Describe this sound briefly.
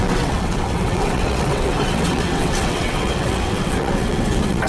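Vintage 570-class streetcar running on street track, a steady low rumble with a few sharp clicks from the wheels on the rails.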